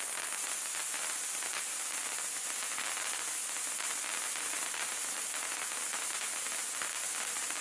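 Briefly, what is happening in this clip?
Bright Star Wizards Wands hand-held firework fountain burning: a steady hiss with dense fine crackling from the spark spray.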